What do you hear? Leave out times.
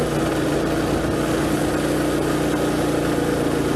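Motorcycle engine running steadily under way, its pitch shifting a little with speed.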